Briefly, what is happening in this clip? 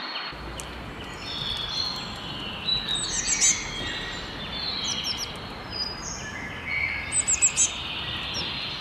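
Small birds chirping and singing: short high calls and trills coming one after another, often overlapping.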